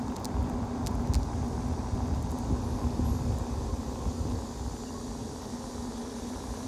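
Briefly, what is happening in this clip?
Rumble of riding an e-bike on a paved road.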